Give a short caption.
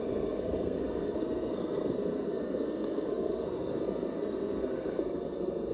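Sound-simulator engine idle from an RC crawler's onboard speaker: a steady low truck-engine rumble.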